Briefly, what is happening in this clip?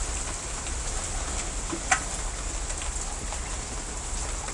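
Steady rain falling.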